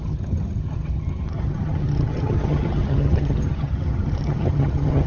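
Jeep Grand Cherokee ZJ driving over rough off-road tracks, heard from inside the cab: a low engine and drivetrain rumble with scattered knocks and rattles, getting louder about one and a half seconds in.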